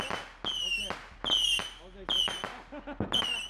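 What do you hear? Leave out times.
Consumer repeater firework firing aerial shots.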